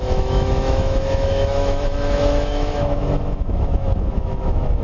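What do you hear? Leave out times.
BMW E30 race car's engine heard from inside the cockpit, pulling hard through the gears.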